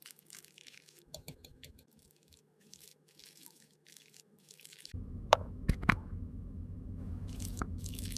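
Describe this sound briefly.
Close-miked lipstick being cut and scraped with metal tools: a blade slicing through a lipstick bullet and a spatula and scalpel scraping and chopping the soft lipstick, heard as a run of short, crisp crunches and scrapes.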